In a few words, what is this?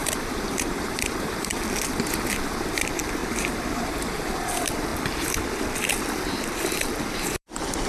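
knife cutting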